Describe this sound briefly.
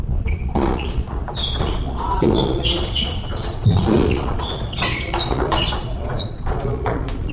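Scattered sharp clicks of celluloid-type table tennis balls striking bats and tables, with people's voices in between.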